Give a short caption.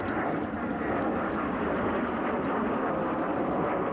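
Formation of four Kawasaki T-4 jet trainers flying over, a loud steady roar of their twin turbofan engines.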